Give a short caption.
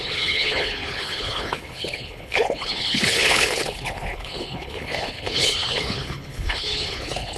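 An animal bleating: several wavering calls.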